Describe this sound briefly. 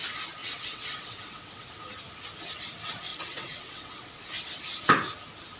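Scratchy, uneven rubbing on a whiteboard.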